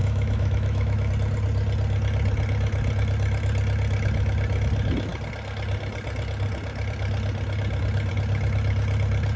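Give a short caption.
Old farm tractor's engine idling steadily.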